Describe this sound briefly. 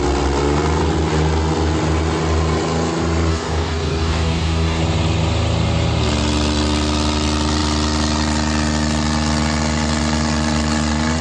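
Two tractors' three-cylinder diesel engines, a New Holland 3630 and a John Deere 5050 D, running hard under full load as they pull against each other in a tug of war.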